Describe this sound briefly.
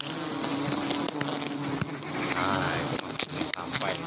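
A large colony of giant honey bees buzzing loudly, many wavering tones overlapping without a break, with bees flying close past the microphone around their open comb.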